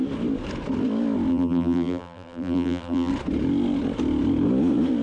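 Dirt bike engine revving up and down as the rider works the throttle, with the throttle chopped briefly about two seconds in and again near the end.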